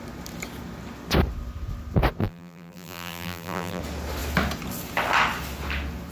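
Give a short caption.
Handling of a cardboard Monopoly game board and its cards.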